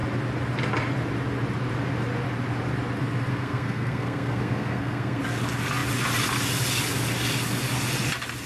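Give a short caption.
Sliced potatoes and onions sizzling in a frying pan over a gas burner as they brown toward blackened edges, with a steady low hum underneath.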